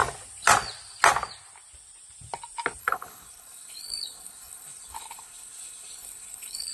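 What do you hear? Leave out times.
Claw hammer driving nails into wooden boards.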